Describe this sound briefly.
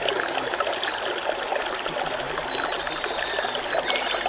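Shallow rocky stream running over stones close by: a steady rush of water with constant small splashes.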